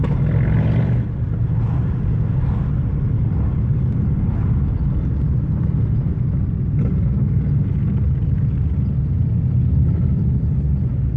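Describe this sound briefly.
A large pack of cruiser motorcycles riding in convoy, their engines running with a steady low rumble.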